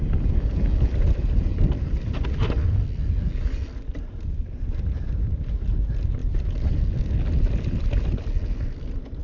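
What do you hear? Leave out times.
Mountain bike riding fast over a dirt singletrack, recorded on the bike's action camera: a steady rumble of wind buffeting the microphone and tyres on dirt, with occasional sharp knocks and rattles as the bike hits bumps.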